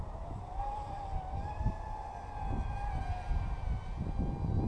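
Electric motors and propellers of an FPV model aircraft in flight, a whine whose pitch wavers up and down with the throttle. Gusty wind rumble on the microphone runs beneath it.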